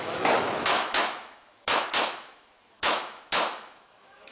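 Pistol shots fired during a practical shooting stage: about seven sharp cracks in quick pairs and singles, each with a short echoing tail.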